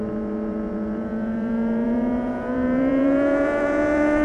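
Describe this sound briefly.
2004 Honda CBR600RR's inline-four engine, catless, through a LeoVince slip-on muffler, pulling under throttle while riding.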